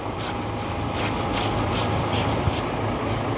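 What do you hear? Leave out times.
Steady engine rumble of site machinery.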